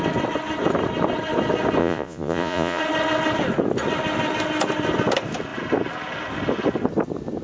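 Electric chain hoist motor running under load in spurts: a steady whine with light clicking, stopping briefly about two and a half seconds in and again a second and a half later, then dropping away near the end.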